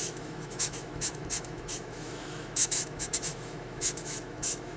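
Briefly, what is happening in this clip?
Felt-tip marker writing on paper: a run of short, irregular, high-pitched strokes of the tip across the page as an equation is written out.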